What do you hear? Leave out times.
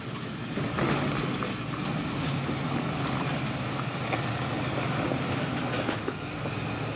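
Off-road vehicles crawling slowly over a rocky trail, with tyres crunching and knocking on rocks and gravel.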